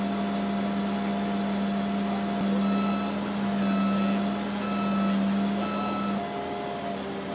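A mobile crane's engine runs with a steady low hum. From about two and a half seconds in, a warning beeper sounds about once a second, four times, and the hum eases slightly near the end.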